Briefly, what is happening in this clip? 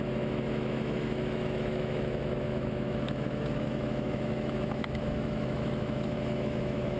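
Tandem paramotor trike's engine and propeller droning steadily in flight.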